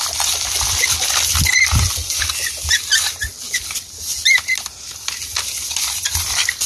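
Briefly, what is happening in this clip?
Toy tractor with mud-caked wheels and a toy scarifier pushed by hand through wet clay soil: uneven scraping and crackling of the mud.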